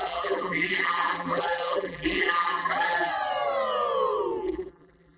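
A crowd of onlookers crying out together in drawn-out, rising-and-falling voices. The cries slide downward and die away sharply about five seconds in.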